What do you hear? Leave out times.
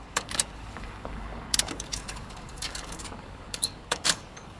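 Telephone handling noise: a run of irregular, sharp clicks and clacks, some in quick pairs, over a low steady rumble.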